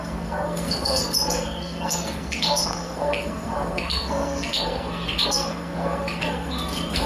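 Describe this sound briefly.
Caged European goldfinch of the Balkan race (Carduelis carduelis balcanica) singing: a busy twittering run of quick chirps and short whistled notes, over a steady low hum.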